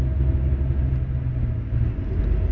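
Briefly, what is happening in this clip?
Moving bus heard from inside the cabin: a steady low engine and road rumble.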